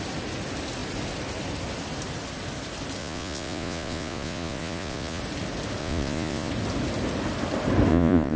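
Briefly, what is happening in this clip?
Heavy rain falling steadily, with thunder.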